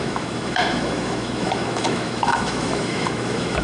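A few faint, light clicks of a small glass beaker and silicone spatula knocking against a plastic mixing bowl as colourant is poured into soap batter, the sharpest about a second in, with a soft thump near the end.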